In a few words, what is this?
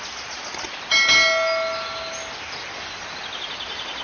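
metal utensil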